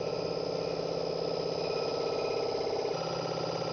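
Engine-block surfacing machine running, its large rotating cutter head milling across the cast-iron deck of a Renault Mégane 3 RS block to true it flat. A steady machine tone with a rapid, even pulsing; it grows a little louder just past two and a half seconds in.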